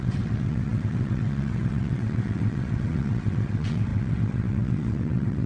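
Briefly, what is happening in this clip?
Passenger ferry's diesel engine running steadily under way, heard on board as a constant low drone at an unchanging pitch, with a couple of faint clicks.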